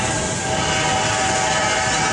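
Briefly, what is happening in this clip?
Freight train passing.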